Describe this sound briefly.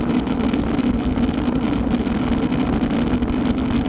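Steady rush of wind and road noise from a moving road bicycle, with a constant low hum and no break in level.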